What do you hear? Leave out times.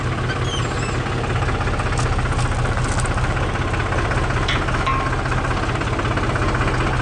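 Farm tractor engine running steadily at low revs, close by, while the tractor reverses up to a wagon tongue to hitch it.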